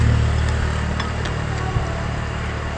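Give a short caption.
A motor vehicle passes by on the road.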